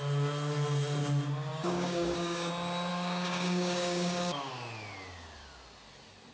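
Bosch GEX 125-1 AE random orbit sander running while it sands MDF edges, a steady motor hum whose pitch steps up about one and a half seconds in. About four seconds in it is switched off and winds down, the pitch falling away as it slows.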